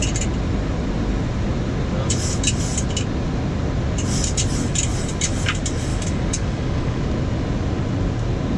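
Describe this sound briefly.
Steady cockpit noise of a Boeing 737-8 MAX in flight, made of airflow and engine sound, during the descent.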